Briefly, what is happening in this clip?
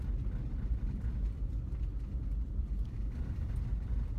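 Motor vehicle driving over a packed-snow road, a steady low rumble of engine and tyres.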